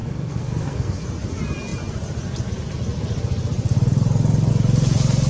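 A motor engine running, a steady low hum that grows louder about three and a half seconds in.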